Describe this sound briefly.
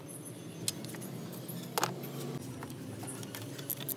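Scattered metallic clicks and clinks of hand tools and fittings being handled while the fuel hoses and pipes are refitted around a diesel high-pressure fuel pump, over a low steady hum.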